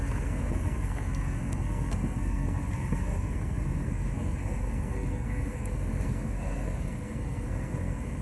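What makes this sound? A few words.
vehicle engine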